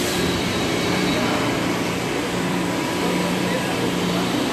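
Steady din of industrial machinery running on a plastics thermoforming factory floor, with a low hum that comes and goes.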